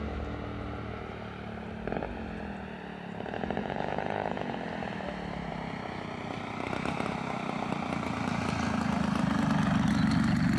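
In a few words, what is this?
model airplane engine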